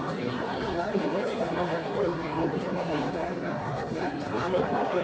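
Many voices talking over one another in a steady, overlapping chatter, too tangled for single words to be made out.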